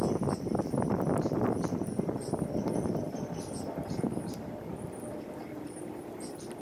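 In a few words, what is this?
water splashing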